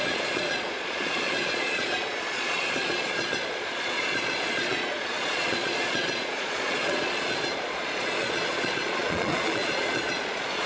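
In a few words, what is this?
passenger train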